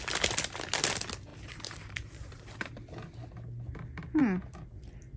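Clear plastic packaging of a diamond painting tool kit crinkling as it is handled, loudest in the first second or so, then in lighter, scattered crackles.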